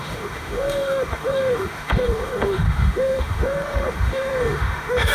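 A pigeon cooing: a steady run of soft, evenly spaced, arched coos about half a second each, starting about half a second in. A burst of a boy's laughter comes near the end.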